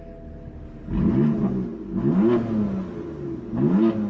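BMW M4 convertible's twin-turbo straight-six with an M Performance exhaust, idling and then revved in three quick throttle blips a little over a second apart, each rising and falling in pitch. Heard through the open driver's door.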